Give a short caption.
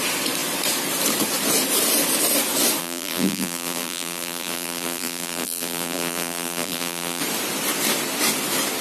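Box cutter cutting the packing tape on a cardboard box: scattered scraping, rasping and tapping sounds with short clicks, coming and going.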